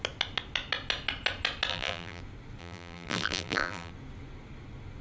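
Male Eclectus parrot making a quick run of about a dozen sharp clicks, roughly six a second, close to the microphone, then a few more scattered clicks.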